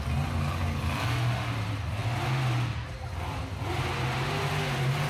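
Monster truck engine revving hard, its pitch rising and falling several times.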